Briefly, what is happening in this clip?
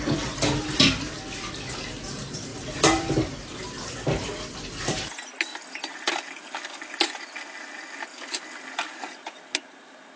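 Dishes being washed in a kitchen sink: tap water running while a steel bowl is scrubbed with a sponge, with scattered clinks of metal and crockery.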